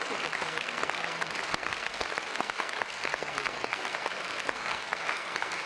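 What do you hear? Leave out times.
Audience applauding.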